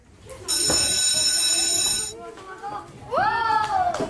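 An electric school bell rings loudly for about a second and a half, starting just under a second in, over the chatter of children in a classroom. Near the end a voice calls out.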